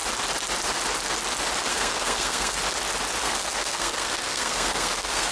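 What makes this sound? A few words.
rain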